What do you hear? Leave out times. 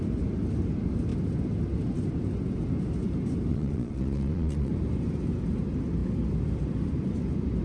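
Steady low rumble inside the cabin of a Boeing 777-200ER in flight, from its engines and the airflow around it. Its tone shifts slightly a few times.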